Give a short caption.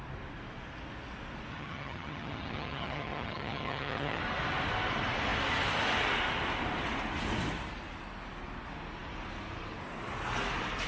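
Street traffic.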